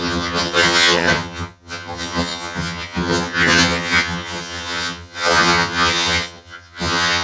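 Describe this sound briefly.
A taped cardboard shipping box being torn open by hand: tape and cardboard flaps ripping and crinkling in irregular bursts.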